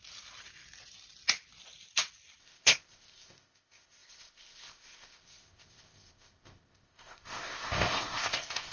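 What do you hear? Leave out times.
Plastic bubble wrap crinkling and tearing as it is pulled open by hand, with many sharp crackles.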